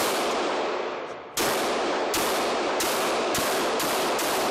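FN Five-seven pistol in 5.7×28 mm fired about eight times, the shots coming faster and faster as the magazine is emptied. Each shot is a sharp crack followed by a long echo off the walls of the indoor range.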